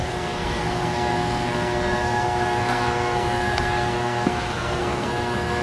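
A steady mechanical hum: several held tones over a low rumble, with no distinct events.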